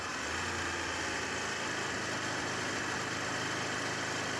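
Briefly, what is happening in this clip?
Aprilia SL1000 Falco's 998 cc Rotax V-twin running under way, its revs rising and falling.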